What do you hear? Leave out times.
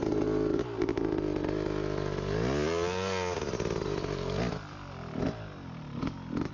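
Dirt bike engine idling.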